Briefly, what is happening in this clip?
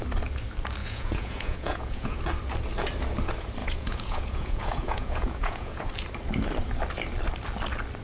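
Close-up eating sounds of two people eating rice and curry by hand: chewing and biting with irregular crunches and many short, sharp mouth clicks.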